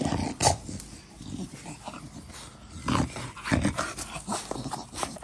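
Dog panting close to the microphone with a tennis ball in its mouth, with a few louder breathy huffs near the start and twice past the middle.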